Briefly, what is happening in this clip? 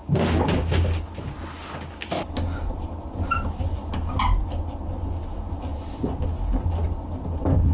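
Wooden screw clamps being handled and set against a glued-up hardwood board: scattered wood-on-wood knocks and clicks.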